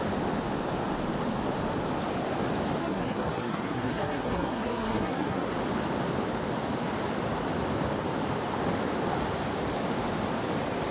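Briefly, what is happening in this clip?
River water rushing steadily, a constant even hiss of flowing current.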